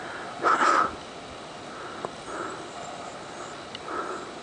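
A person breathing close to the microphone, with one short, sharp breath through the nose about a second in that stands out above the quiet outdoor background.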